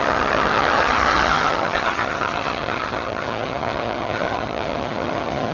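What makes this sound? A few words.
steam whistle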